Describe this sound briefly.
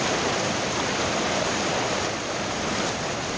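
Shallow mountain creek rushing over rocks in small rapids, a loud, steady wash of water close by.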